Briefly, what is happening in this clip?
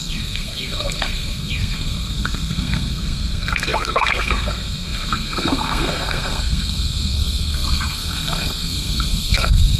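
A kayak being paddled.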